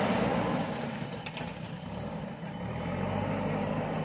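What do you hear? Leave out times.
JCB backhoe loader's diesel engine running under load as the machine digs and shifts soil with its front bucket, its pitch rising and falling several times as it revs.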